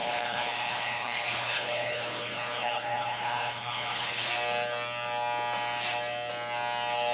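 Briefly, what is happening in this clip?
Corded electric hair clippers with a size 3 guard buzzing steadily as they are run up through a boy's hair, with short clicks now and then.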